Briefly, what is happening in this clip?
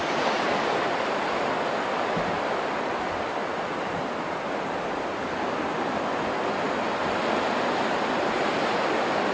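Sea waves washing onto a sandy beach.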